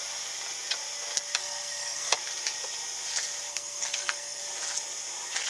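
Steady hiss and faint hum of a camcorder's tape mechanism, with scattered light clicks and taps.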